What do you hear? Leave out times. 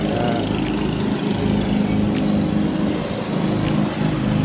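A steady low engine hum.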